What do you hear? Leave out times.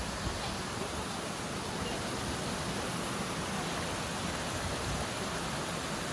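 Waterfall water rushing and splashing down over rock slabs, heard close up as a loud, steady rush.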